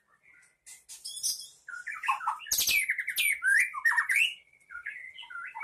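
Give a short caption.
White-rumped shama (murai batu) singing.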